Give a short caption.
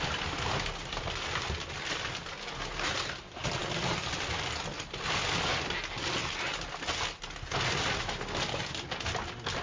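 Plastic trash bags and packaging crinkling and rustling steadily as someone rummages through the contents of a dumpster, with many small crackles and snaps.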